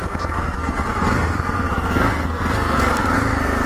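Yamaha XT 660Z Ténéré's single-cylinder engine running at the start of a ride, its choppy beat evening out about halfway through.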